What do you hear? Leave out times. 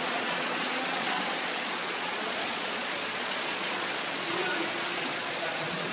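Steady hiss of heavy rain falling during flooding.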